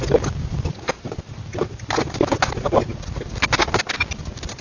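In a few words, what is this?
kayak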